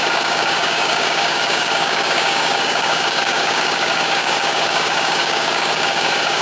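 A steady, faint motor-like hum with a hiss of background noise, unchanging throughout.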